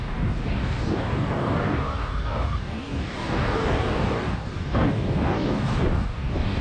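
Wind rushing and buffeting over a skydiver's camera microphone at altitude: a loud, heavy noise that swells and dips unevenly.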